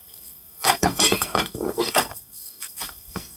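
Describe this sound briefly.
Metal parts of an old curling iron clinking and knocking against each other and on the wooden bench as it is taken apart by hand.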